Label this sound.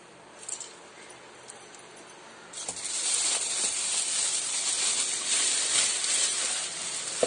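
plastic bag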